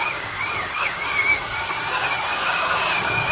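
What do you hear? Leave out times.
Traxxas Summit RC truck's electric motor whining as it is driven through a creek.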